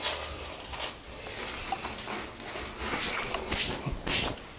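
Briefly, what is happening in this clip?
Handling noise from a handheld camera: rustling and scattered knocks.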